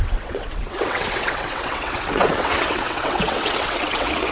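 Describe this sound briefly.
Shallow creek water splashing and sloshing as someone wades through it, with a couple of low wind buffets on the microphone early on.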